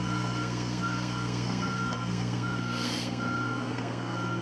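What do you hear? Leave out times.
John Deere 17G mini excavator's diesel engine running steadily, its pitch shifting as the hydraulics are worked.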